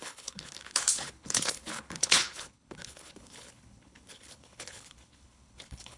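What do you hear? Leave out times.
Thick, glossy semi-floam slime full of foam beads being squeezed and stretched by hand, giving an irregular crunching and crackling.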